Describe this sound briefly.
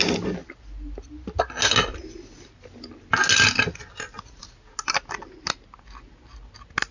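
LEGO bricks and Technic gears being handled.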